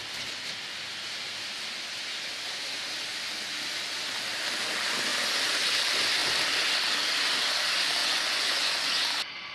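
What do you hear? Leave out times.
Sound decoder in an HO-scale Tenshodo 500 Series Shinkansen model playing a recorded VVVF inverter sound through its small speaker.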